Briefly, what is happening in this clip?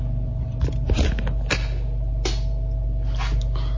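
Steady hum of a kitchen appliance's motor running, with a few scattered light clicks and knocks on top.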